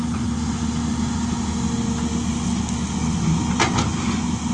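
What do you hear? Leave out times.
Hyundai 220LC crawler excavator's diesel engine running with a steady hum while it digs.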